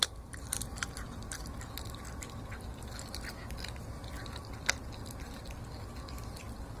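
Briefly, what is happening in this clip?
Donovan Pinscher puppy chewing raw chicken neck, irregular wet chewing with scattered crunches and a few sharp cracks, over a steady low background hum.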